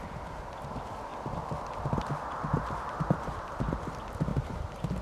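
Hooves of a ridden horse trotting on grass turf: a steady run of dull hoofbeats, about two or three a second.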